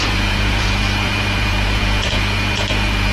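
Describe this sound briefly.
Computer mouse clicking over a low steady electrical hum: a single click.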